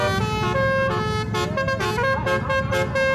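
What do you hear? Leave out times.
Bus basuri telolet horn playing a tune: a long, unbroken run of quickly changing horn notes, loud throughout, over a low rumble.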